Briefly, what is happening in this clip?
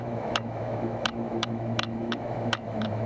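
Lada Niva (VAZ-2121) engine running steadily under load as it pushes through a muddy ford, a steady drone whose pitch wavers slightly.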